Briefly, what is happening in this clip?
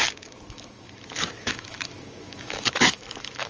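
A manual caulking gun being squeezed while a bead of high-heat silicone is laid along a seam: a dozen or so sharp, irregular clicks and short scrapes.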